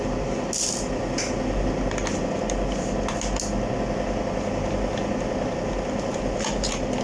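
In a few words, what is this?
laptop disassembly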